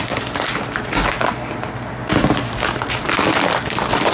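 Yellow padded bubble mailer being slit open with a knife and pulled apart: scattered crinkling and rustling of the paper and plastic, a sudden loud crackle a little over two seconds in, then dense crinkling near the end as the envelope is opened up.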